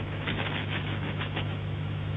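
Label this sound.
soundtrack hum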